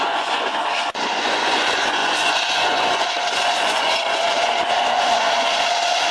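Soviet T-55 tank driving across a field: its V12 diesel engine runs loud and steady under the track noise, with a thin, high, steady whine over it. There is a brief drop-out about half a second in.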